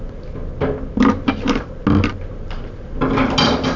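A wooden ruler and a pair of scissors being picked up and cleared off a tabletop: a few light knocks and clicks, the loudest about two seconds in, then some scraping and rustling near the end.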